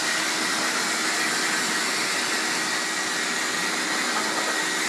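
Hose-type dog dryer blowing air over a wet coat: a steady rushing whoosh of air with a steady whine from the motor underneath.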